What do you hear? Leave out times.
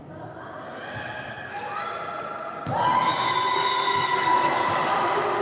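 Volleyball rally in an echoing sports hall.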